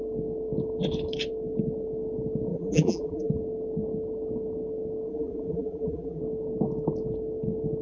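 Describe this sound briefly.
Small knife slicing through soft, peeled tomato and tapping a tiny wooden cutting board: scattered light, irregular taps and wet cuts.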